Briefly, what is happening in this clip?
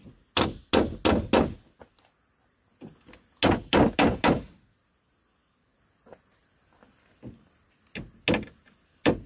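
Bamboo being struck with a hand tool, in bursts of three to six quick, sharp blows with pauses between. A steady high-pitched drone of insects runs underneath.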